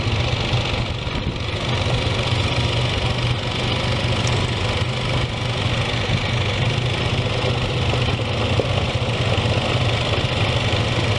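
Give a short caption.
ATV engine running steadily at low speed, heard close up from the quad's own front rack.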